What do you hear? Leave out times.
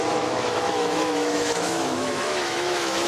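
A field of winged 410 sprint cars racing on a dirt oval, their 410-cubic-inch V8 engines running loud under throttle. The engine note rises and falls in pitch again and again as the cars come through the turns and pass by.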